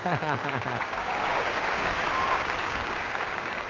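Studio audience applauding steadily, with a person laughing over the first second.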